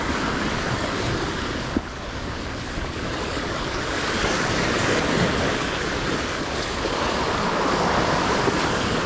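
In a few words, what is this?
ocean waves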